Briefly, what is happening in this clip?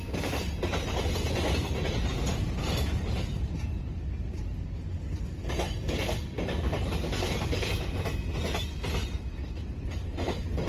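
Freight train of tank cars and covered hoppers rolling past at steady speed: a constant low rumble with repeated clusters of clicking and clacking as the wheels cross the track.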